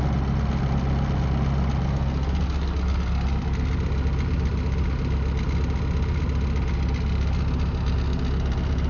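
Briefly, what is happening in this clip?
2006 Bobcat S205 skid steer's diesel engine running steadily, heard from inside the cab.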